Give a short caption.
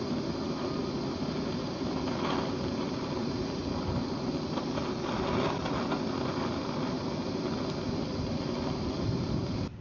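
Handheld gas torch flame running with a steady rushing noise, with a few brief crackles from burning matches.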